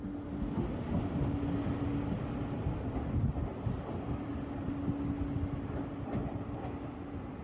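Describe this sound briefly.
Trenitalia regional electric train arriving.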